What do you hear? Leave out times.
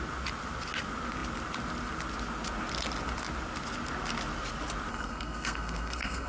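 Origami paper crinkling and crackling as it is folded and creased by hand, in scattered short sharp clicks.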